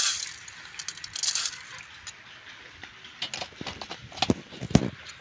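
Dry coriander seeds spooned onto a steel plate, falling in two short pattering showers, followed by several sharp clinks of a steel spoon against steel dishes, a couple of them ringing briefly.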